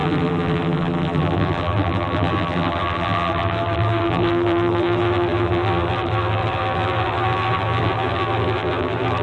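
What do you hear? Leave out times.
Motor scooter engine running under way over a constant rushing noise.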